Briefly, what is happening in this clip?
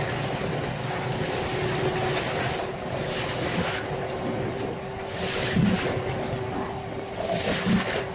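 Rug being washed with motorised cleaning equipment: a steady motor hum under rushing, spraying water that surges now and then.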